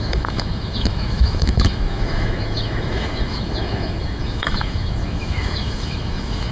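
One sharp crack about four and a half seconds in: a wooden croquet mallet strikes a ball that is touching a second ball, a croquet stroke sending both balls across the grass. A few faint knocks come before it.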